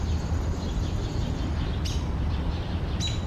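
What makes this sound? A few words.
bird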